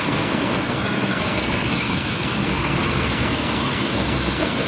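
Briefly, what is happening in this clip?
Double-stack intermodal container train passing close by, a steady loud rumble and clatter of well cars and wheels over rail joints.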